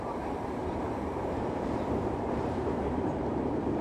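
Yokohama Municipal Subway 3000A train running, heard inside the car: steady wheel and track rumble, growing a little louder about halfway through.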